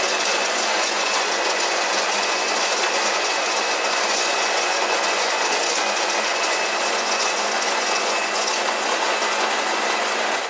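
The SMEG EGF03 espresso machine's built-in grinder is running, grinding a single dose of about 18 g of beans into a dosing cup. It makes a steady whirring with a thin high whine, and stops abruptly about ten and a half seconds in.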